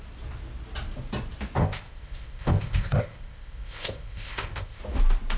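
Scattered knocks and clunks of things being handled in a small room, the loudest a cluster of low thuds about three seconds in and another low thud just after five seconds.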